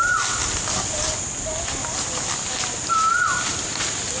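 Forest bird calling: a short whistled note, held level and then sliding down, given twice about three seconds apart, with a few fainter lower notes between, over a steady high-pitched insect drone and scattered soft clicks.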